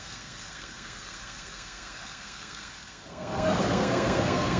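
Steady hiss of water spraying from the trackside snow sprinklers. About three seconds in, the noise rises sharply as an N700-series Shinkansen approaches through the station, with a steady low hum and a faint higher whine.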